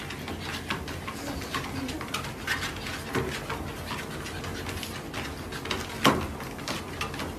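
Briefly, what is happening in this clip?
A treadmill running.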